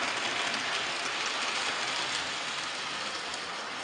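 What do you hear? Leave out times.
Model railway train, a small steam locomotive hauling goods wagons, running on the layout track: a steady rolling rattle of wheels on rail that grows slightly quieter as the train goes into the tunnel.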